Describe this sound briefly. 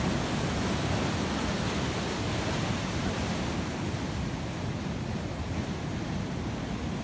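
Water rushing through a dam's sluice, a steady roar of churning whitewater that slowly fades.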